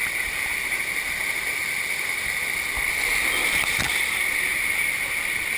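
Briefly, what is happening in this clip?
Steady rush of water from a FlowRider sheet-wave machine.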